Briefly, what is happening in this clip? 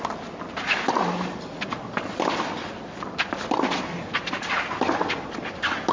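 Tennis rally on a clay court.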